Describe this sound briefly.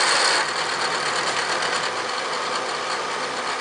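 Vertical milling machine with a three-flute cutter taking a cut across a metal block: a loud, steady cutting noise over the spindle's running.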